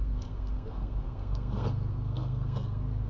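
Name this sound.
rumble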